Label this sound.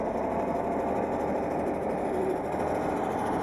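tractor engine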